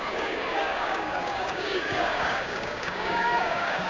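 Steady stadium crowd noise from a college football crowd, with faint, indistinct shouting voices in it.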